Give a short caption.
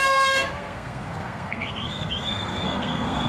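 Truck air horn.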